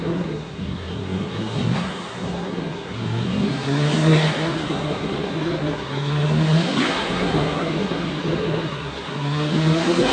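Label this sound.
car engine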